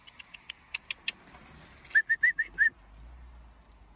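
A person calling to an animal with the mouth: a run of sharp clicks, then five quick, high, squeaky chirps about two seconds in.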